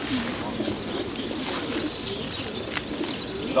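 Many racing pigeons cooing together inside a pigeon transport truck, a steady mass of overlapping coos. A few higher chirps come near the end.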